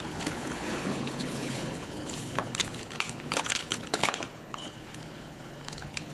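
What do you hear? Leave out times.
Hard plastic play-dough mold trays and cookie cutters clicking and clattering as they are handled and set down, in irregular sharp knocks.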